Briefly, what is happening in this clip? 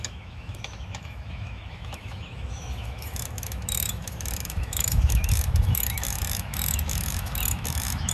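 Socket ratchet clicking as it runs a long-threaded bolt down on a Craftsman tiller's pulley.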